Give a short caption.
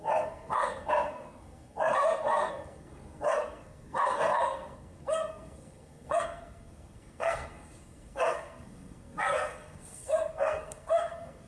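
Dog barking incessantly in quick runs of several barks at a time, with only brief pauses: the needless nuisance barking (mudaboe) that neighbours complain of.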